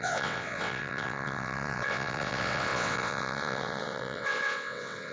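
A minibus passing close by, its engine and tyre noise swelling in the middle, with several short vehicle-horn toots, a quick double toot near the end.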